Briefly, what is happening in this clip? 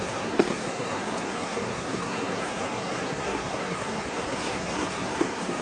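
Steady hiss of outdoor background noise, with a few faint clicks as hands rub a salted fish in a plastic basin.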